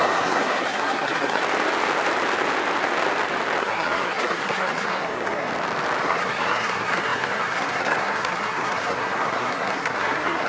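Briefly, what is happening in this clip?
Steady wind rush over the camera microphone on a moving Honda Rebel 250 motorcycle.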